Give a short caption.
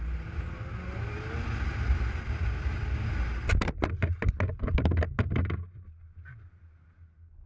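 Wind rush and engine noise from a motorcycle riding fast past a line of queued cars.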